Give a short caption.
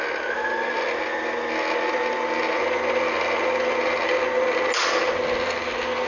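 Stand mixer motor running steadily on low speed, beating flour and milk into a butter cake batter.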